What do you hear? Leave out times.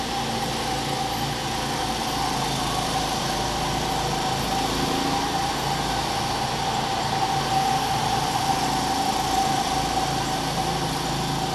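Go-kart driven at speed around a track.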